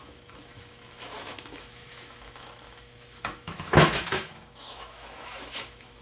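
Handling noises from a small motorcycle's rear wheel and drum-brake panel being pulled apart: soft rubs and knocks, with a loud clatter of metal knocks about four seconds in and a couple of fainter clicks near the end.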